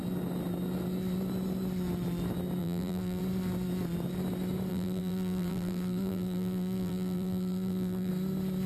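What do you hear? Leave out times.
Multirotor drone's electric motors and propellers humming steadily, heard from the camera on board.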